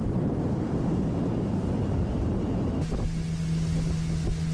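Outboard motor driving a johnboat at speed, with wind buffeting the microphone. About three seconds in the sound changes abruptly to a steady, even engine hum.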